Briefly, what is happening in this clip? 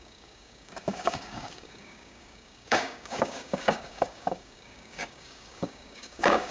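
A cardboard toy box with a clear plastic window, holding a die-cast model airliner, being picked up and handled: several bursts of clicks, taps and rustling with short quiet gaps between.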